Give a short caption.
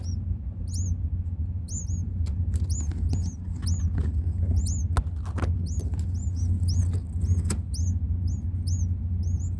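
Nestling songbirds begging in the nest.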